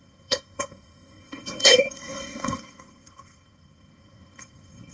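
Small hard objects being handled on a workbench: two light clicks, then one sharper clink just before two seconds in, followed by a faint rustle.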